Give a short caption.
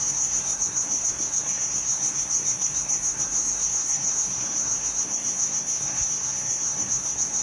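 A cricket chirping in a steady, high-pitched trill that pulses rapidly and evenly throughout, over a faint low hum.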